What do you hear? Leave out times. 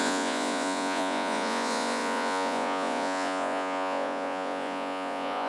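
Saito FG-84R3 three-cylinder four-stroke petrol radial engine, fitted with a Keleo scale muffler, running at high throttle on a giant-scale RC FW190's takeoff roll.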